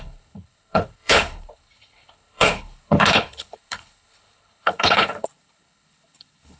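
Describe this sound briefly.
Hammer tapping a pin punch to drive the pins out of a rusty pocket knife resting on a steel 1-2-3 block: about a dozen sharp metallic strikes at an uneven pace, each ringing briefly.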